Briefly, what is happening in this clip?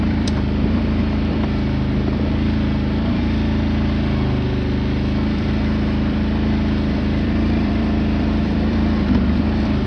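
Quad bike (ATV) engine running at fairly steady revs while riding a rough dirt track, its pitch shifting a little now and then.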